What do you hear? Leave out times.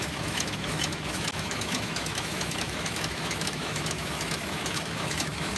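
Automatic screw thread-rolling machine running steadily: a loud, dense, fast clatter of metal on metal over a low steady hum, with screw blanks rattling in the feed hopper.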